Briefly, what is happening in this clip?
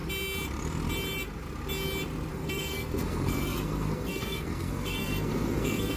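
JCB 3DX Super backhoe loader's diesel engine running under load while it pulls a road roller by chain.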